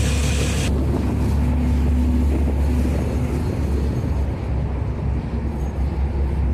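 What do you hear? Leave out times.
Boat engine running steadily, a loud low drone with a steady hum, heard from on board.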